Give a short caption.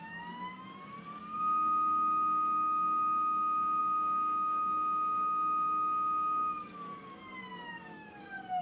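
Stepper motors of a motion control slider rig whining as they drive the carriage.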